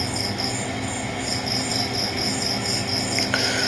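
A cricket chirping steadily in an even high-pitched pulse, about four chirps a second, over a faint low steady hum.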